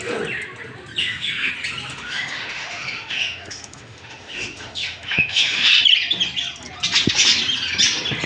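Exhibition budgerigars chirping and chattering continuously in a busy tangle of short, warbling calls, louder in the second half.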